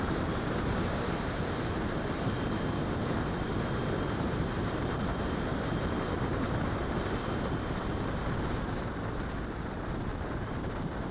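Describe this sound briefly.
Wind rushing hard over the microphone of a camera mounted on a moving motorcycle, with the motorcycle's engine and tyre noise underneath.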